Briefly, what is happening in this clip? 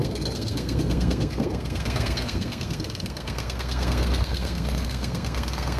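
Hydraulic breaker hammer on a demolition excavator's arm pounding rapidly and continuously at a brick building, over the steady low drone of the machine's engine.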